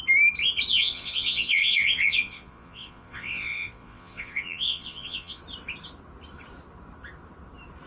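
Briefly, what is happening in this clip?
Male purple finch singing: long, rapid, jumbled warbling songs in three main bouts, with a few thin high notes between them.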